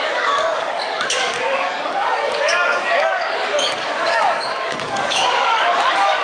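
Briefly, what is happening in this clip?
Live basketball game sound in a gymnasium: a crowd of spectators talking and shouting over each other, with a basketball bouncing on the hardwood court.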